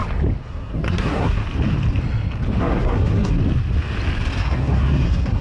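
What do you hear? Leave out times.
Mountain bike descending a rocky gravel trail at speed: heavy wind rumble on the action camera's microphone over the constant crunch and rattle of tyres and frame on loose stones, with frequent sharp knocks from rock hits.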